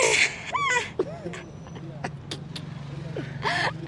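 A woman's loud, high-pitched laughter: a shrieking burst at the start, a second shorter burst a moment later, and another near the end.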